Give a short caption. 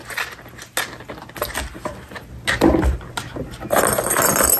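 Plastic ball-track cat toys clattering and rattling as kittens bat the balls around the tracks, in irregular bursts.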